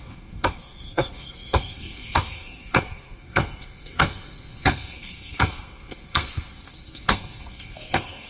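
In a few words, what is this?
chopping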